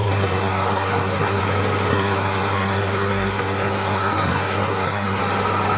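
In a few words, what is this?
hoist motor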